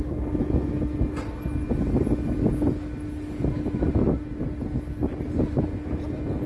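Wind gusting over the microphone on the deck of a moving car ferry, with the ferry's engine humming steadily underneath.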